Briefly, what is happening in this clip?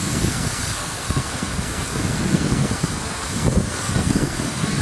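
Wind buffeting an outdoor microphone.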